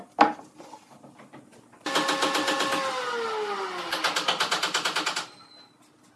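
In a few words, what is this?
angle grinder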